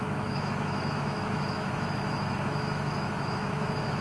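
Cricket chirping steadily, a high thin trill broken into chirps about twice a second, over a steady low hum.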